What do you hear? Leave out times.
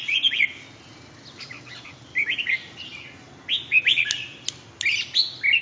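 Red-whiskered bulbul singing short, chirpy warbled phrases over and over.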